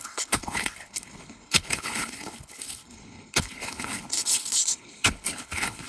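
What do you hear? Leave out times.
A short-handled hand digging tool chopping into packed dirt and clay: about seven sharp strikes at uneven intervals.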